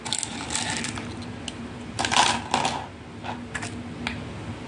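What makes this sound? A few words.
toy tea set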